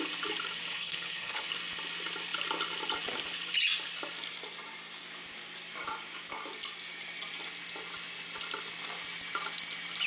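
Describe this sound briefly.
Bathroom tap running steadily into a sink while a budgie splashes and flaps in the shallow water.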